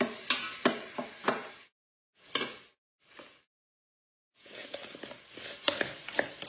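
Wooden spoon stirring, with sharp knocks against the container, broken by a couple of short silent pauses. From about two-thirds of the way in, it scrapes steadily through thick cornbread batter in a mixing bowl, with knocks against the bowl.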